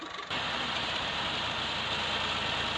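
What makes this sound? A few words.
tractor engine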